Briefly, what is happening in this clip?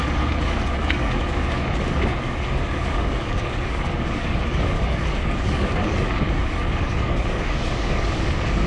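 Bicycle rolling steadily along a paved path, heard from a camera mounted on the bike: a constant low rumble of tyres and wind on the microphone, with small rattles and clicks from the bike.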